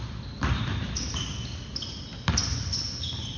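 Basketball being dribbled on a hardwood gym floor, a few irregularly spaced bounces, with high sneaker squeaks on the floor through the second half.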